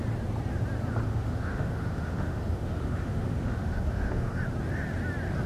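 A flock of birds calling, many short overlapping calls one after another, over a low steady rumble.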